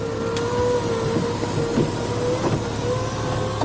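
Electric motor of a Land Rover Discovery 4's front sunroof running with a steady whine as the glass panel closes, stopping just before the end, with a few faint clicks along the way.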